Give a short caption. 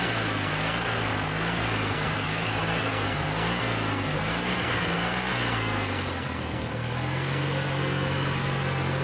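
Riding lawn mower's small engine running.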